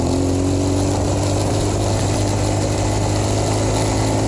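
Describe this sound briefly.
BMW R1200GS boxer-twin engine running under way on a gravel road.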